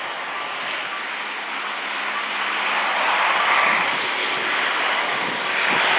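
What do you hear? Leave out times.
De Havilland Canada Dash 8 Q400 turboprop airliner flying past on final approach.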